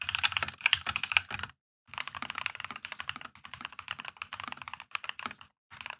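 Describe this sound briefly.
Fast typing on a Keydous NJ80 mechanical keyboard with C3 Tangerine linear switches and Cherry-profile keycaps, in quick runs of keystrokes with brief pauses. First the board is stock.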